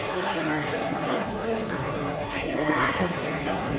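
Several voices talking over one another at a steady level: overlapping chatter with no single clear speaker.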